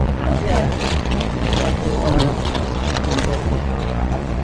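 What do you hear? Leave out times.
A steady low rumble of wind buffeting the microphone across an open field, under faint voices of people nearby. A few sharp knocks and clicks come from handling.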